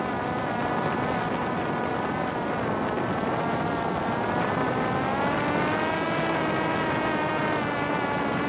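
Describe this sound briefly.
Buzzing whine of a Parrot Disco fixed-wing drone's electric motor and propeller in flight, over a rush of air.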